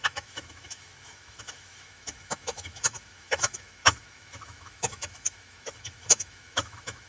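Computer keyboard keys clicking as code is typed, in irregular runs of a few keystrokes a second.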